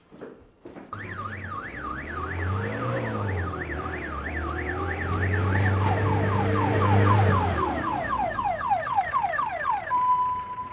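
Police van siren in a fast up-and-down yelp, joined about halfway by a second pattern of quick rising sweeps, then switching to a steady two-tone hi-lo about nine and a half seconds in. A vehicle engine runs low beneath the siren for most of it.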